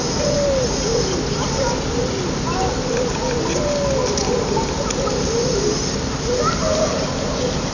Soundscapes > Nature
la vilaine summer meadow pm5 - kids playing
Large Meadow in a sunny summer afternoon in a swarmy field, near the river "La vilaine". Faraway kids voice playing. Insects as flies and orthoptera, birds are (according to Merlin): wood pigeon, turkish turtle, goldfinch, zitting cisticola, ...), a small shepp's bell, and other discreet presences (frog, buzzard, deer...) Rich and lively ambiance.